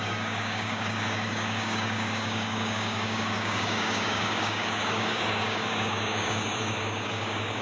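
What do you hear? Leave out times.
A steady mechanical drone with a deep, even hum, unchanging in level throughout.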